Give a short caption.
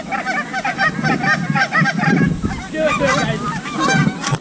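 A flock of geese honking continuously as they come in over the decoys, many calls overlapping.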